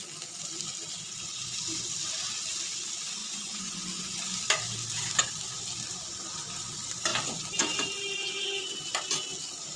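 Pieces of fish marinated in coriander paste sizzling steadily in mustard oil on a preheated flat griddle pan (tawa). A few sharp clicks come through the sizzle, about halfway in and again a couple of seconds later.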